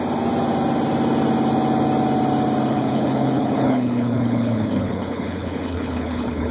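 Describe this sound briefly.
Wellcraft 192 runabout's engine running under way, its pitch sagging slowly as the boat eases off.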